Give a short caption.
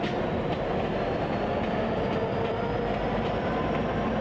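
EMD SD50 diesel-electric locomotive running under way with its train.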